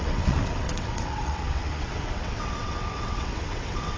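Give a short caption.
Steady low rumble of heavy vehicles' engines in stalled traffic.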